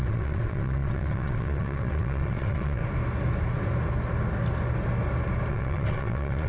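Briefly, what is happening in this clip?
A steady low engine drone with a constant hum, unchanging throughout.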